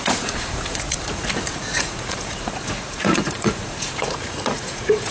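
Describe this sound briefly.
Sharp knocks of a cleaver on a thick wooden chopping block as raw chicken breast is cut.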